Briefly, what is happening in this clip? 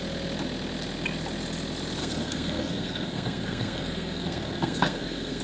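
Backhoe loader's diesel engine running steadily as it digs and loads earth into a dump truck.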